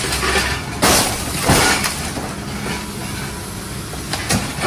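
A car dropped from a scrap-handling excavator's grapple crashes down with breaking glass: two loud crashes about a second apart, early in the sound. The excavator's engine runs with a steady low hum, and there is a smaller knock near the end.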